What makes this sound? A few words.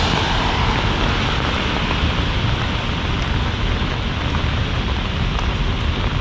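rain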